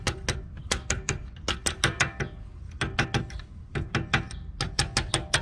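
Hammer tapping out the pad retaining pins on the Brembo rear brake caliper of a 2019 Dodge Durango SRT. Sharp metal-on-metal taps with a short ringing after each come in quick bursts of four to seven strikes, about a second apart.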